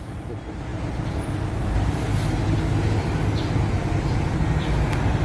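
A motor vehicle's engine running steadily as a low rumble that grows a little louder after about a second, with a faint click near the end.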